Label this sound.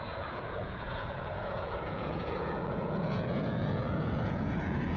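aircraft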